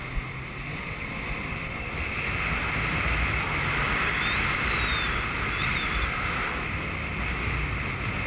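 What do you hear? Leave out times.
Jet ski engine running under way, its pitch rising and falling with the throttle, over a rush of water and wind on the onboard microphone.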